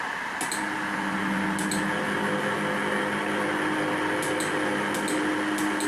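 HO-scale Proto 2000 diesel locomotives running slowly on track, their drives fitted with replacement gears: a faint steady motor hum with light, irregular clicks from the wheels on the rails, often in close pairs.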